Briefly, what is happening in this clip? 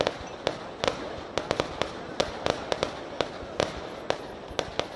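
Fireworks display going off.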